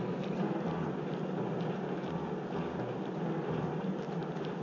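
Steady outdoor ambience at the sea wall at night: a dense rushing hiss with a low rumble that swells and fades every second or so, and a few faint ticks.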